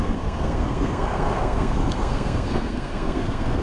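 Wind rushing over the microphone of a moving motorcycle, mixed with its engine and road noise, as a steady loud low rumble.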